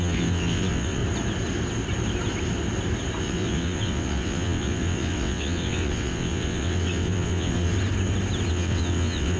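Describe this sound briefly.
Steady high-pitched insect chorus, with many faint short chirps scattered through it and a low hum that comes and goes.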